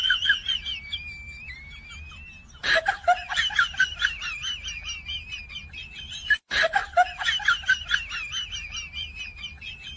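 High-pitched chirping and trilling in quick short notes, coming in three similar runs of about three and a half seconds each, the same pattern played over again.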